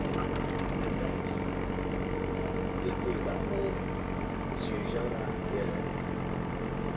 Jezioro Wdzydze - Rejs
Dźwięk nagrany podczas Rejsu w ramach projektu : "Dźwiękohistorie. Badania nad pamięcią dźwiękową Kaszubów".